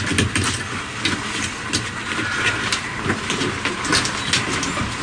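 Irregular light clicks and rustling of gloved hands working the stranded end of a thick copper cable into a terminal on an MPPT solar charge controller.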